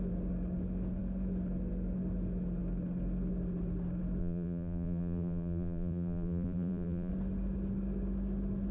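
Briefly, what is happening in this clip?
Vehicle engine running at a steady cruise while driving a sandy dirt track: a constant drone whose pitch dips slightly a couple of times, over a steady low rumble.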